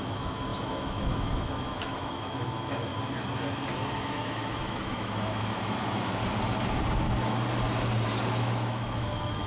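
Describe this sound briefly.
Car engines running nearby.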